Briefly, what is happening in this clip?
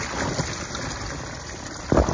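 Sump pump discharge water gushing out of a pop-up drain emitter and a small outlet pipe onto a concrete pad.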